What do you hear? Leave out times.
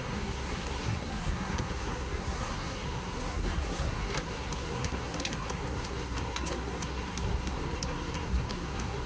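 Mercedes-Benz R350's 3.5-litre V6 running, heard from inside the cabin as a steady low rumble with a faint hum over it. A few light clicks come and go.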